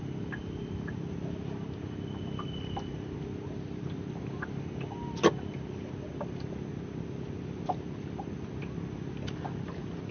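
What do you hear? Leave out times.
Outdoor ambience: a steady low hum under a continuous high insect-like whine.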